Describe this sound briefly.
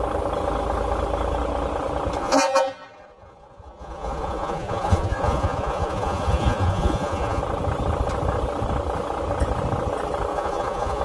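Diesel engine of a DAF XF truck running at low revs as it manoeuvres a semi-trailer.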